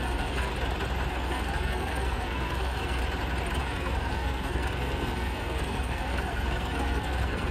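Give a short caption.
Hindustan tractor engine idling steadily, a low even rumble that holds without change.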